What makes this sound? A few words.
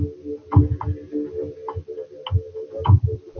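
ticking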